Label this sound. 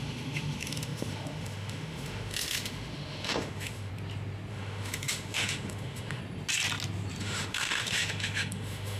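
crisp snack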